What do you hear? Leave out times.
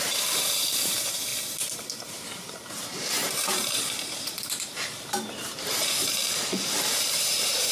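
Harley-Davidson Milwaukee-Eight engine being turned over by hand with the new S&S 475 cam and cam chain fitted, to check that the chain doesn't bind. A hiss comes and goes in several waves, with scattered light metallic clicks.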